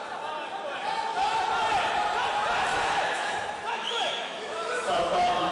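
Several people's raised voices calling out over one another, echoing in a large sports hall.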